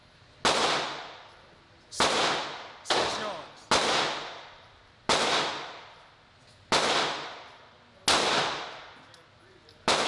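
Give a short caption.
9 mm Glock 17 pistol in stock form (regular unported barrel, OEM recoil spring) firing about two dozen shots, each with a long echoing tail.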